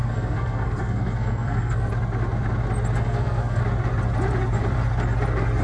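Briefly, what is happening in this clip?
Diesel engine of a small Komatsu crawler bulldozer running steadily as it pushes soil and rock.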